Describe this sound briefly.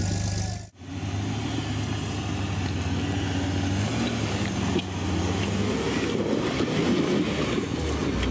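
Jeep Wrangler engines running and revving under load as they crawl up rock ledges, the pitch rising and falling with the throttle.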